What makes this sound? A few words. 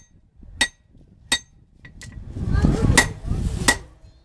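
hammer on anvil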